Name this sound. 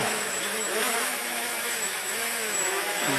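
quadcopter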